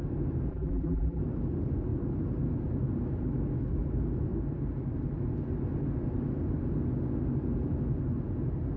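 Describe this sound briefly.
Steady low road and engine rumble inside a moving car's cabin.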